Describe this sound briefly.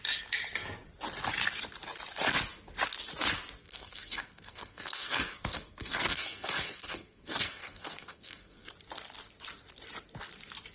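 Modeling clay and its plastic containers handled close to the microphone: irregular crackly crinkling and tearing sounds in short bursts.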